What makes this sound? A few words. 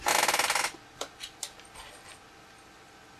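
handling objects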